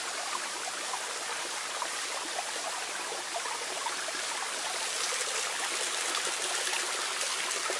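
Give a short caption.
Small mountain stream trickling and splashing over rocks, a steady watery hiss.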